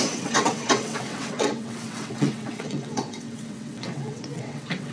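Irregular light clicks and taps, about a dozen spread over five seconds, over a faint steady hum.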